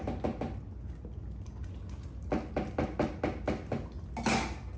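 Belgian Malinois licking yogurt and peanut butter off a spoon, quick wet laps about seven a second, in two runs. About four and a half seconds in there is one short, loud rasp.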